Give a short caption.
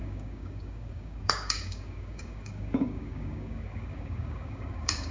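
A metal spoon clicking and scraping against a stainless steel pan and ceramic dish a few times while a soft, wet oat filling is scooped into hollowed tomatoes, over a low steady hum.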